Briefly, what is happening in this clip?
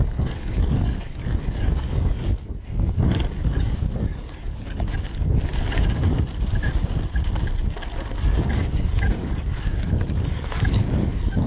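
Mountain bike descending fast over a rough, leaf-covered dirt trail: wind buffeting the camera microphone over a heavy low rumble, with constant rattling and knocking from the tyres and frame over roots and rocks.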